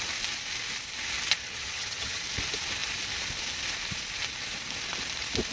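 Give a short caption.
Sliced onions, green peppers and tomatoes sizzling in hot oil in a cast iron skillet, with a spoon stirring through them.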